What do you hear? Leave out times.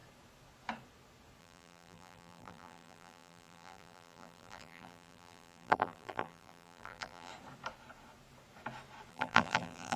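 Metal and plastic parts of a softbox ball head mount clicking and clinking as it is handled.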